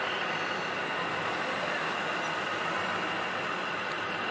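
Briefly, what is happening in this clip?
Radio-controlled Volvo wheel loader model's electric drive whining steadily with a hiss as it crawls through sand.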